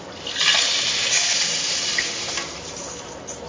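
Roasted niger (ram til) seeds and dried red chillies pouring out of a tilted stainless-steel bowl into a steel vessel: a dry, hissing rush of seeds that starts about half a second in, lasts about two seconds, then tails off.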